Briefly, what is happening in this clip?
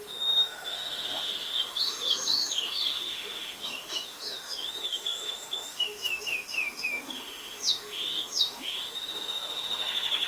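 Songbirds singing and calling: a mix of short chirps, buzzy notes and whistled phrases.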